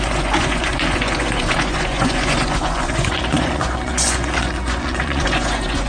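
Pork and vegetables simmering in a stainless steel pan with a steady bubbling hiss, while a metal spoon stirs them, clinking and scraping against the pan a few times.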